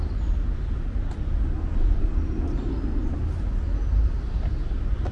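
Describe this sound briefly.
Outdoor city ambience: a steady low rumble of distant road traffic, with a few faint high chirps over it.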